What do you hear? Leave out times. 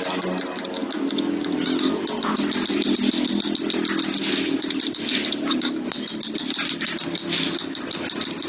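Small kitchen knife slicing garlic cloves thinly on a plastic cutting board.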